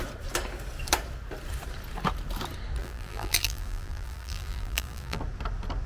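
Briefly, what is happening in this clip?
Scattered sharp clicks and light rattles of multimeter test leads and wiring being handled in an air-conditioner condenser's electrical compartment during a capacitor check with the power off, over a steady low rumble.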